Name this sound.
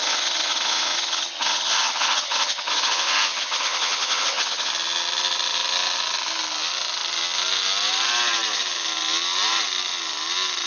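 ATV engine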